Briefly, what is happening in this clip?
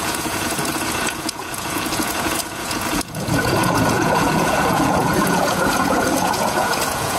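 Scuba diver breathing through a regulator underwater.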